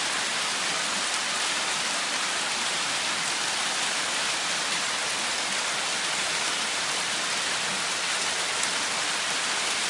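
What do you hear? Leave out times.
Heavy rain pouring onto a street, a dense steady hiss.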